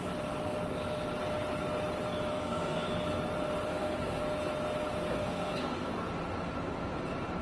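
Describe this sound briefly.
Small DC motor of a mechatronics trainer running with a steady whine as it drives the storage platform along its rail, under a steady background hiss.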